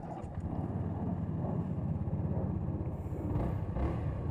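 Honda Rebel 250's single-cylinder 250 cc engine running at idle, its rapid firing pulses even and steady; it grows louder over the first second.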